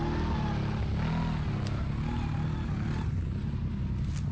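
ATV engines running, the engine note rising and falling for the first three seconds and then settling into a steady low rumble.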